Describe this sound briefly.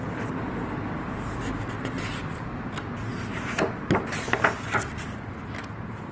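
A paperback book being handled on a table.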